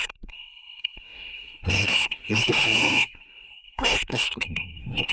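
A man's voice in three loud, distorted bursts of speech that the transcript does not catch, with a steady high-pitched electrical whine underneath in the pauses.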